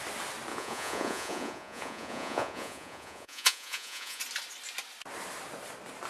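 Cardboard box being handled: rubbing and scraping of the paperboard, then a few sharp clicks and taps near the middle, the first the loudest.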